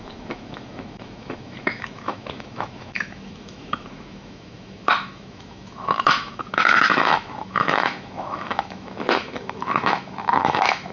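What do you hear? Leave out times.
Chalk being bitten and chewed close to the microphone.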